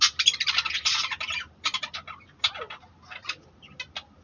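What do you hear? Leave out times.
Exhibition budgerigars chattering and squawking in harsh bursts.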